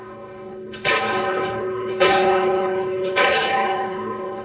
Sound effects > Other
Greek Orthodox Church bell 7am call to morning service
Recorded 20 meters away from Our Lady Evangelistria of Tinos belfry. The hammer action can be heard before each strike. Recorded using the Zoom H2essential recorder.
mass, religious, Greek, religion, call, church, Orthodox, bells, prayer